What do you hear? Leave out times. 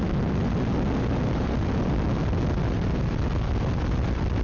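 Loud motor of a small remote-controlled vehicle, picked up by its onboard camera microphone, running continuously with its pitch rising and falling as the throttle changes.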